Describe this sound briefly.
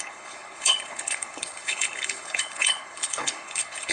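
Metal wire potato masher mashing avocado and boiled egg in a glass Pyrex jug.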